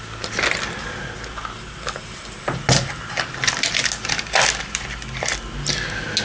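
Dice being handled and rolled on a desk: scattered light clicks, with two sharper clacks about two and a half and four seconds in. The roll gives a percentile result.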